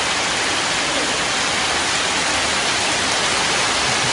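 Heavy rain pouring steadily onto paving stones and foliage, an even hiss.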